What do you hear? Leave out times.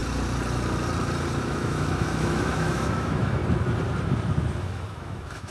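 Small single-cylinder Honda Cub 125 motorcycle engine and exhaust while riding, with wind noise. The engine note falls away several times and picks up again as the throttle is closed and reopened.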